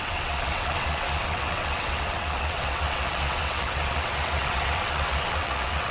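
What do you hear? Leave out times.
Several John Deere 55-series tractors' six-cylinder diesel engines pulling under load together while ploughing, their slightly different exhaust notes blending into one steady drone.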